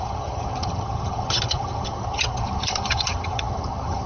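A few faint, sharp little clicks of a hex wrench and a small screw being worked on the right-side safety lever of a Ruger Mark IV pistol frame, about six of them spread over the second half.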